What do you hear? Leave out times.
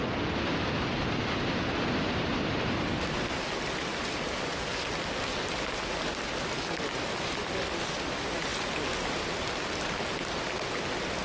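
Waterfall: a steady, even rush of falling water.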